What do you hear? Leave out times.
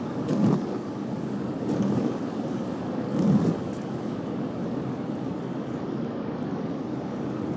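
Steady road and wind noise inside a car cruising on a highway.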